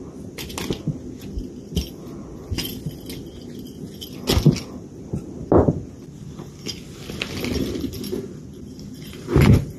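A kitten playing with a wand toy: scattered scuffs and rustles of paws on carpet and against a fabric bed skirt, with a few sharper thumps as it pounces, the loudest about five and a half seconds in and another near the end.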